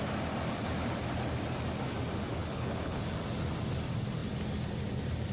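Rice combine harvester running steadily: a constant low engine hum under a broad, even rush of machine noise.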